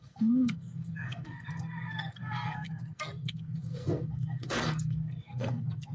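A rooster crowing in the background, a drawn-out call that starts about a second in, over a steady low hum. Sharp clicks and clinks of a meal, the loudest about four and a half seconds in.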